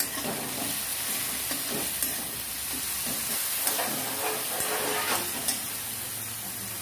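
Metal spatula stirring and scraping a tomato-onion masala frying in oil in a wide metal kadai. A steady sizzle runs under repeated short scrapes and clicks of the spatula against the pan.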